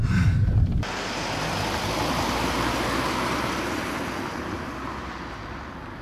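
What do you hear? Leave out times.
Low engine rumble heard inside a moving car's cabin, with two short sharp breaths.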